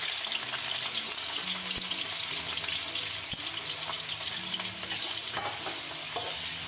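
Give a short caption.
Sliced shallots and garlic sizzling hard in hot oil in a wok, a steady loud crackling hiss, while a metal spatula stirs them and clicks against the pan a few times.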